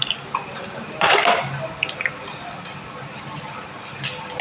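Serving spoon clicking and scraping against a plastic bowl and plate as vegetable stew is dished up. There are a few light clicks, two sharper ones about a second in, then a short scrape near the end.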